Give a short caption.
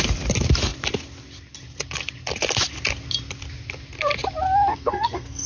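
Young chickens (19-week-old Barred Rock and Gold Star pullets) giving a short rising call.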